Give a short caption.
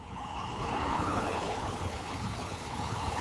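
SNCF TER regional train passing at speed.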